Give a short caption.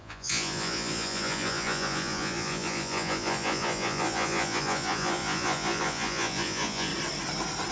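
A few faint clicks.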